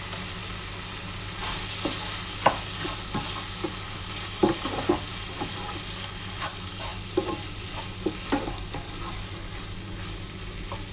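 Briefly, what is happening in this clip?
Chicken pieces sizzling as they fry in a nonstick pan, stirred with a wooden spatula that scrapes and knocks against the pan now and then.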